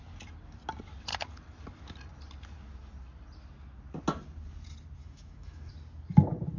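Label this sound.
firewood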